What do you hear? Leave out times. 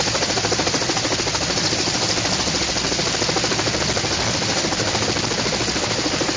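Helicopter running on a ship's flight deck: a steady turbine whine over the rotor noise.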